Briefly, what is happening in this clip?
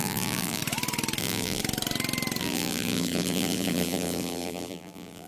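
Small engine of a ketinting longtail racing boat running hard at high revs, a rapid stream of firing pulses with the pitch shifting up and down.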